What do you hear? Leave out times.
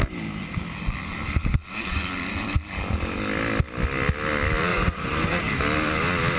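A 250-class motocross bike's engine revving hard up and down as it is raced around a dirt track, heard from the rider's helmet, with frequent short knocks and buffets cutting across it.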